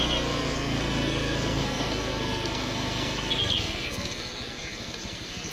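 A motor vehicle's engine running steadily. About three and a half seconds in, it drops to a quieter, lower note.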